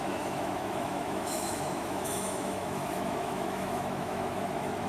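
A steady, loud mechanical drone, with two brief scuffing rustles about one and a half and two and a half seconds in as a body slides along a concrete floor.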